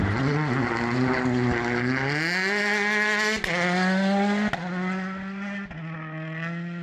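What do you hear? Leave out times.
Rally car engines at full throttle.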